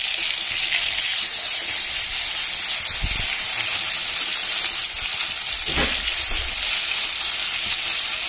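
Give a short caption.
Marinated chicken pieces sizzling in hot oil in a metal kadai as they are added by hand: a steady high frying hiss.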